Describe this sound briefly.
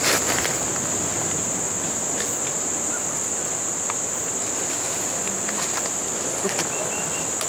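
Steady high-pitched drone of forest insects.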